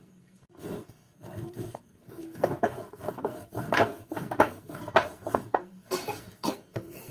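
Fresh corn being grated off the cob on a flat stainless-steel grater held in a metal basin: a quick run of repeated rasping strokes, starting about a second in.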